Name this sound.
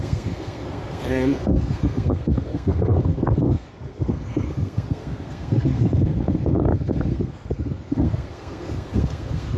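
wind noise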